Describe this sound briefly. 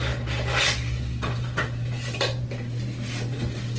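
Paper being handled and shaped by hand: scattered rustles and crinkles.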